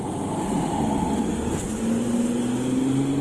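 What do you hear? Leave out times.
Ambulance pulling out and driving past, its engine accelerating and rising in pitch as it comes closer.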